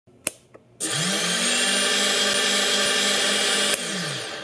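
Small brushless outrunner motor driven from the MR25 quadcopter's repaired main control board, spinning up about a second in with a rising whine. It runs steadily for about three seconds, then spins down with falling pitch near the end: a motor function test of the board's motor output. A sharp click just before it starts.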